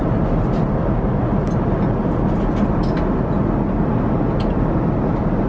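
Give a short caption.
Airbus A350 cabin noise in flight: a steady rush of airflow and engine hum, with occasional light clicks.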